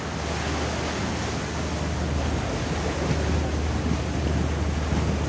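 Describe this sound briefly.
Steady loud rushing noise over a low drone of shipboard machinery on a large fishing vessel.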